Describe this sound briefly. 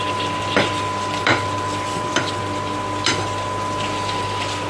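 Wooden spoon and wooden spatula knocking and scraping against a frying pan while seafood is tossed in it.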